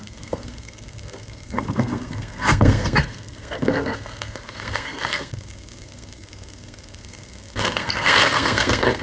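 Cardboard shipping box being opened by hand: the flaps are torn and scraped apart in a few short bursts, one sharp and loud. Near the end, the packing paper inside crinkles for about a second and a half.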